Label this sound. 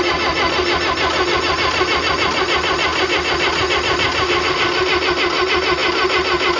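engine starter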